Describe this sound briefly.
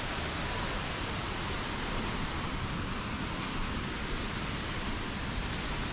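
Waterfall pouring into a plunge pool: a steady rushing noise.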